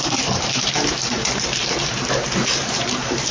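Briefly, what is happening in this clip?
Stir-fried pork cartilage and rice sizzling in a foil-lined pan on a tabletop burner: a steady hiss full of small crackles. Light clicks of chopsticks work through the food.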